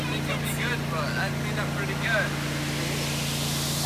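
Engine of a trailer-mounted hot-water pressure-washing rig running steadily, a constant low hum.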